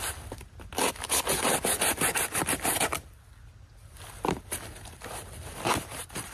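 Small hand digging knife scraping and jabbing into soil to dig a planting hole, a quick run of gritty strokes for about three seconds, then a short pause and a few separate scrapes.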